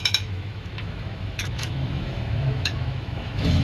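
Hand tools clicking and clinking on a Suzuki Vitara G16A engine with its cylinder head open while it is turned by hand with a long bar. There is a quick run of clicks at the start and a few single metal clicks later, over a steady low hum.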